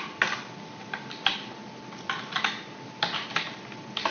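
Computer keyboard keystrokes: irregular typing, a few clicks a second, some coming in quick pairs.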